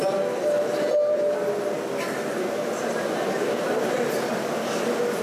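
Indistinct voices chattering in a large hall, with an accordion sounding a single held reed note for about a second near the start.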